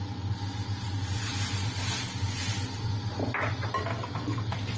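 Kitchen tap water running into a sink basin, its hiss swelling around the middle. In the last couple of seconds a ceramic bowl clinks and knocks a few times against the sink as it is handled under the tap.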